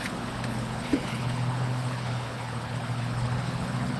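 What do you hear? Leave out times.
A few sharp clicks and metallic knocks.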